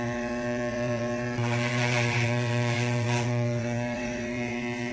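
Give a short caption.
Corded electric hair clippers: a few handling clicks.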